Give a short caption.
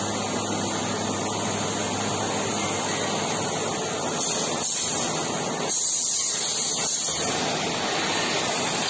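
Steady, loud machinery noise of a running roll-formed-profile packing line.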